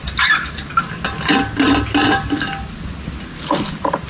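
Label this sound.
thermos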